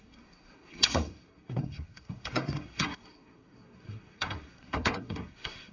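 Irregular knocks and thumps of handling on a boat deck, about a dozen, the loudest about a second in.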